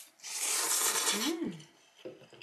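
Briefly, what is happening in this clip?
Eating noises at a meal of pasta and kimbap: a series of noisy rubbing, scraping bursts of mouth and cutlery sounds.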